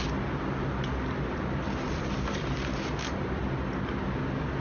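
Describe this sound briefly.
Paper food wrappers crinkling and rustling as a hand rummages through them.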